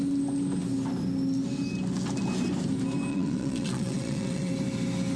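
Case 250D excavator's diesel engine running steadily under load, heard from inside the cab, with the hydraulics working as the bucket dumps its dirt and the arm swings back. A few faint clicks and short high tones sound over the engine.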